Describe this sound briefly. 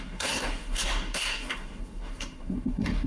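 Scattered light metallic clicks and clinks as the throttle linkage of a four-engine go-kart is worked by hand during a throttle sync check.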